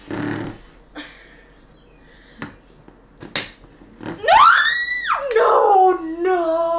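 A few sharp clicks of a plastic stick being pushed notch by notch into a Boom Boom Balloon toy. About four seconds in comes the loudest sound: a girl's high-pitched squeal, rising steeply in pitch, drawn out into a long steady whining note as the balloon holds without popping.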